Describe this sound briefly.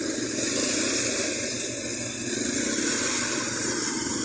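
T12 twin-engine tracked brush cutter running while it cuts through ferns, a steady hissing engine-and-blade noise.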